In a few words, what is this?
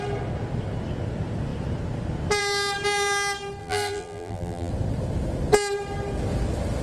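freight train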